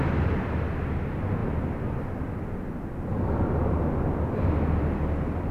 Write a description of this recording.
This viaduct is one of the more important road equipment in all Belgium. It's an enormous metallic viaduct on an highway crossing the Mass / Meuse river. All internal structure is hollowed. This recording is made inside the box girder bridge, as you can walk inside the bridge as in a metallic tunnel. Trucks make enormous explosions. Infrasounds are gigantic and make effects on the human body. It was very hard to record as everything terribly vibrate, but an accomplishment. Flavien Gillié adviced me and thanks to him.